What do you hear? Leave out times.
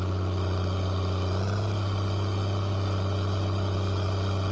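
Diesel engine of a John Deere logging machine running steadily at working speed.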